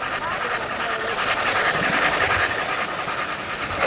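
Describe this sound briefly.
A train running with a rattling clatter.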